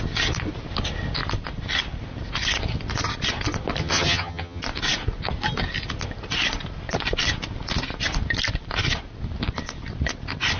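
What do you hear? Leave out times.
Large Yakut knife carving a round of wood.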